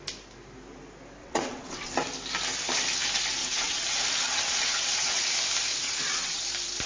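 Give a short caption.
Whole spices frying in hot oil in an aluminium kadai while being stirred with a slotted steel ladle. A few light metal clinks first.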